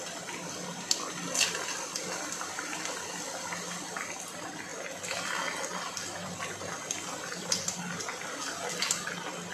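Bread cutlets deep-frying in hot oil in a pan: a faint, steady sizzle with scattered sharp pops and crackles.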